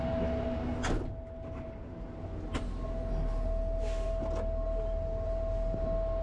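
Peterbilt rollback tow truck's diesel engine running as the truck backs up, with a steady whine over the rumble that drops out briefly near the start. Two sharp knocks, one just over half a second in and another about two and a half seconds in.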